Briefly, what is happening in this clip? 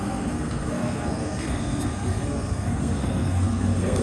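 Night-time ambience.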